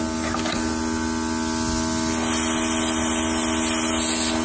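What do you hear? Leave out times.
Luminess airbrush makeup air compressor running with a steady electric hum.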